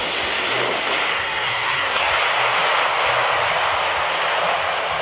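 Jet engine noise of a KLM Boeing 777 with GE90 turbofans rolling along the runway: a loud, steady rush that swells a little around the middle.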